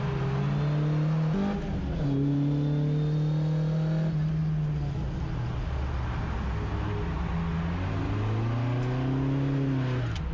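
Carbureted Toyota 4A-GE four-cylinder engine of an AE86 Corolla, heard from inside the cabin, running at high revs while drifting. The revs step up about one and a half seconds in, sag and climb again later, then fall away sharply near the end.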